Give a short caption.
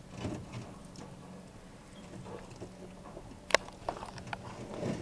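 Savanna monitor lizard feeding on a small rat: faint scattered crunching and rustling in straw bedding.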